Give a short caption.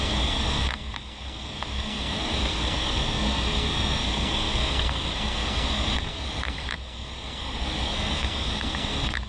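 Steady loud rush of fan-driven air through a vertical indoor skydiving wind tunnel, the airflow buffeting the microphone inside the flight chamber.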